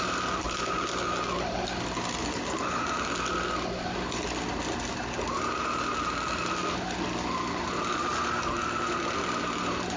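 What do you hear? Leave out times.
Black and Decker 4.8 V cordless Dustbuster stick sweeper's small battery motor running with a high whine.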